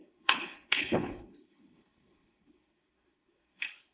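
Snooker balls clicking on the table: the tip strikes the cue ball, and about half a second later there is a second sharp click as it hits another ball. A lighter click follows near the end.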